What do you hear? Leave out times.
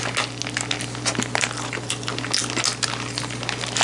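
Paper burger wrapper crinkling in the hands, with close-up bites and chewing of a McDonald's 1955 burger: many small sharp crackles and rustles with a few louder bursts.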